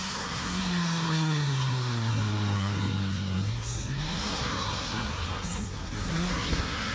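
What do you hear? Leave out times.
Cars and a motorbike revving and accelerating away one after another, the engine notes rising and falling in pitch, with tyre squeal from wheelspin.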